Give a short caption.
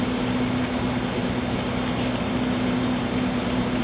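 Steady low background hum.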